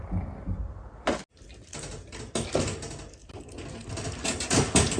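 Fennec fox chewing raw duck: a run of irregular wet clicks and crunches, cut off briefly about one and a half seconds in.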